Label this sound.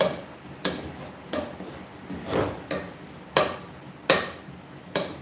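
potato masher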